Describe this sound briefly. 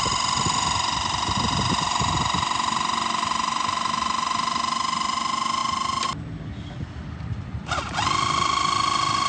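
Enerpac electric hydraulic pump whining as it drives a portable track pin press.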